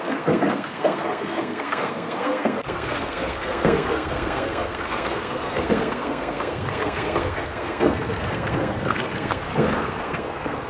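Water sloshing and lapping around a small rowboat as it is rowed along a river, with irregular splashes about once a second. From about two and a half seconds in, wind rumbles on the microphone underneath.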